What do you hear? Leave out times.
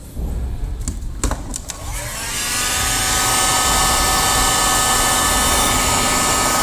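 A few clicks.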